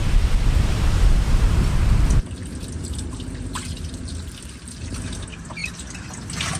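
Strong wind buffeting the microphone with a loud low rumble. About two and a half seconds in it gives way suddenly to a much quieter stretch of water dripping and trickling, with scattered small plinks and clicks.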